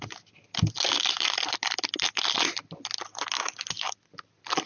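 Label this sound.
plastic wrapper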